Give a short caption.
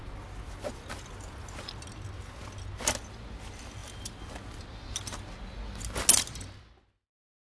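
A backpack being handled and rummaged through: scattered clicks and rattles of its buckles and straps.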